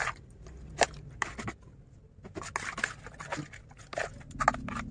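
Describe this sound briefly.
Metal spoon stirring pieces of catfish through a wet spice paste in a plastic basin.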